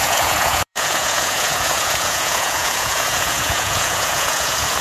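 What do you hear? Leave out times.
Bacon and potato cakes sizzling steadily in a Petromax SP32 wrought-iron skillet.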